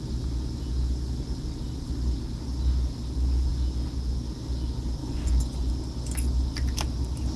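Steady low background hum with a faint, steady high-pitched whine over it. A few faint clicks fall between about five and a half and seven seconds in.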